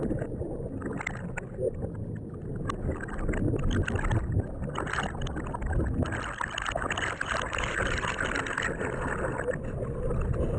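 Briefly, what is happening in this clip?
Whitewater rushing and bubbling, muffled, from a camera under the surface, with uneven splashing surges.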